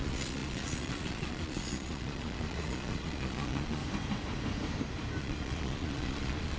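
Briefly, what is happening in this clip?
Intermodal freight cars (trailers on flatcars, double-stacked containers in well cars) rolling past at track speed: a steady rumble and clatter of steel wheels over rail joints, with a few brief high wheel squeals.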